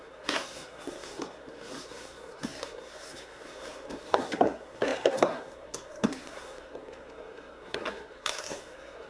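Cardboard packaging being handled: a printed sleeve slid off a stiff box and the box's lid lifted open, with a string of short scrapes, rustles and taps. The loudest cluster comes around the middle.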